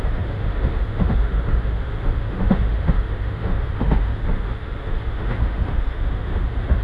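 Passenger train coach rolling along the track: a steady low rumble of wheels on rail, with irregular clicks and knocks from the rail joints and coach fittings.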